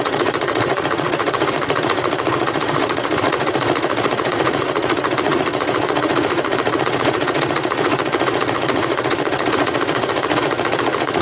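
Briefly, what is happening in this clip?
Electric sewing machine stitching steadily at speed through a thick coil of fabric-wrapped rope: a rapid, even clatter of the needle mechanism that sounds like a bunch of horses galloping.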